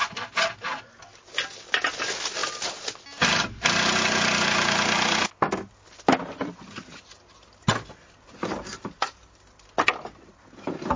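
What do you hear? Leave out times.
Irregular wooden knocks and clatter of boards being fitted, with a short machine run.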